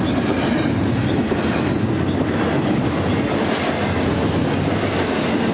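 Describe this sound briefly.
Double-stack intermodal freight train's well cars rolling past at speed: a steady heavy rumble with the clickety-clack of steel wheels over rail joints and rattling of the cars.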